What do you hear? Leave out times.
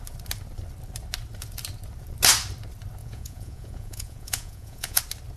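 Wood logs burning in a fireplace, crackling with scattered sharp pops over a faint low rumble.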